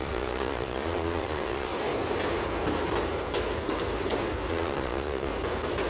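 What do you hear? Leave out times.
Many fireworks exploding: a continuous rumbling din with sharper bangs at intervals.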